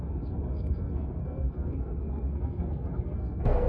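Electric commuter train running, heard from inside the carriage as a steady low rumble. Near the end it turns abruptly louder and brighter.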